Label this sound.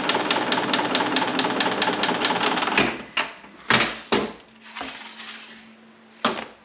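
machine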